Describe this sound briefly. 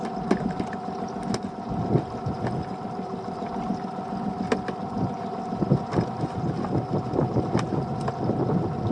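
Steady hum of a small boat's engine, with water sloshing against the hull and scattered small clicks and knocks of a fishing rod and reel being worked while a fish is reeled in.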